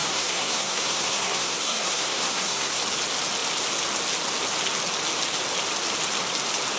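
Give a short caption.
A steady rain-like hiss that stays even and unchanging throughout, with no speech over it.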